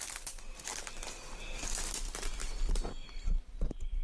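Handling noise from a handheld camera being moved along a rough concrete wall and pushed in through a window opening: a quick run of rustling, scraping crackles for about three seconds, then a few separate knocks, over a steady low rumble.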